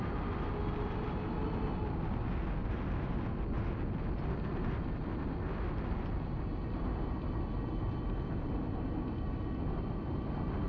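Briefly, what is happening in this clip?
Wind rushing over a moving action camera's microphone, a steady low rumble, with a faint whine underneath that slowly rises and falls in pitch.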